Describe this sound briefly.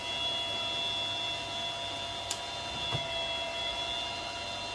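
Kaleido M10 Sniper Pro coffee roaster's cooling fan spinning up to cool the just-dropped beans.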